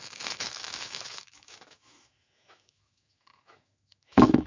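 Thin plastic packaging crinkling and rustling as a sheathed kitchen knife is worked out of it, for about a second and a half. Then it goes quiet apart from a few faint ticks, and a loud thump comes near the end.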